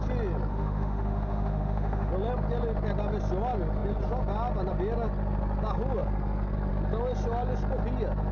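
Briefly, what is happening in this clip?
A moving road vehicle's engine and road noise make a steady low drone that holds level throughout.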